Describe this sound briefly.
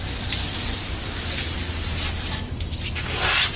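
Water spraying from a hose nozzle against a truck's steel chassis, a steady hiss and spatter that varies as the jet moves, rinsing the soap off.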